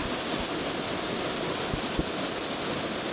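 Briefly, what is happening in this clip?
Steady rush of the Whetstone Brook in flood, swollen far over its banks.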